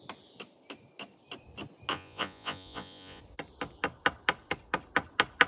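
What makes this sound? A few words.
wooden sticks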